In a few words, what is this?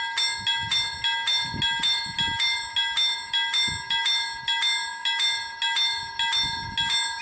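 crossing bell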